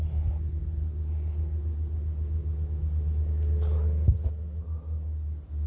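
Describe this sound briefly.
Outdoor ambience: a steady low rumble under a thin, steady high insect drone.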